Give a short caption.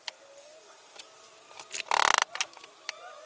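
Festool Domino joiner running steadily with a high whine, along with its dust extraction, while cutting mortises for floating tenons.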